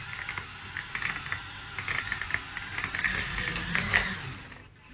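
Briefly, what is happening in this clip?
Remote-controlled Siku Control Case IH Quadtrac model driving, its small electric drive gearing and rubber tracks giving a rapid clicking rattle.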